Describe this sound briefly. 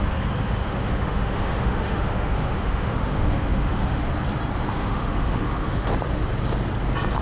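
Steady outdoor background rumble, heaviest in the low end.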